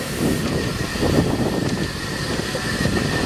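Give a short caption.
Narrow-gauge steam locomotive running along, heard from its cab: a steady rumble of wheels on rail under heavy wind buffeting on the microphone.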